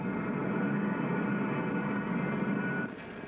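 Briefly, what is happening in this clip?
Steady machinery drone.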